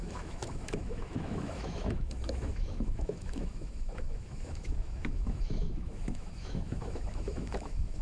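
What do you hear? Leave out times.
Harbour water lapping and slapping against a moored small boat and the concrete quay, with frequent small knocks from the boat, over a low steady rumble of wind.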